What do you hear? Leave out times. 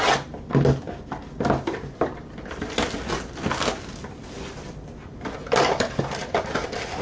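Foil trading-card pack wrappers being torn open and crinkled, with cards clicking and tapping as they are handled, and several longer crinkling stretches.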